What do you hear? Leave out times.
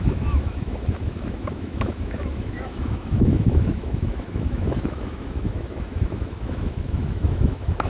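Wind buffeting a phone microphone, a gusting low rumble.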